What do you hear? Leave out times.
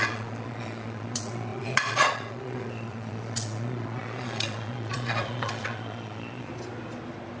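A serving spoon clinking and scraping against a metal pan and pot as grilled chicken pieces are lifted out and laid on a layer of rice: scattered sharp clinks, a few in quick succession, over a steady low hum.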